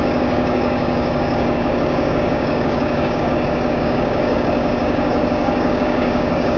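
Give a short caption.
Solaris Urbino 15 city bus engine idling steadily at constant speed, heard from inside the passenger cabin.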